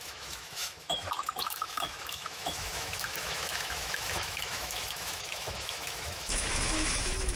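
Tea poured in a thin stream from a glass teapot into a glass cup, a soft trickling, with a few light glass clinks about a second in. Near the end a much louder, steady rushing noise takes over abruptly.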